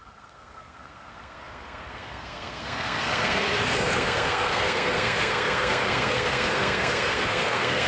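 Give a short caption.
Light rain falling.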